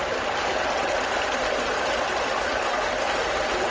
The presence of the underground stream flowing underground can be hear occasional through drain grills in the road. It's path can be followed by ear by listening out for such clues.
Praha, Česko